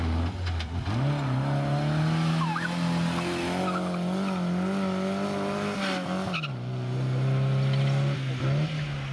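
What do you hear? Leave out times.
Skoda 105 rally car's engine revving hard under acceleration.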